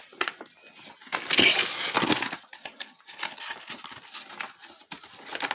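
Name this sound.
paper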